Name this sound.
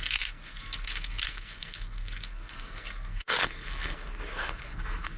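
twigs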